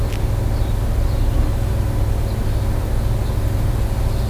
audresseles, rose des vents, gartenmorgen - audresseles, rose des vents, garten + restaurantklingel
nachmittags im garten, das rauschen der lüftungsanlage des angrenzenden restaurants und die klingel der küche, die eine fertiggestellte mahlzeit markiert
fieldrecordings international:
social ambiences, topographic fieldrecordings